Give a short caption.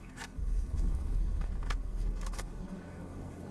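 Soldiers' footsteps and kit moving through woodland undergrowth: scattered sharp snaps and rattles, like twigs breaking underfoot, over a low rumbling drone.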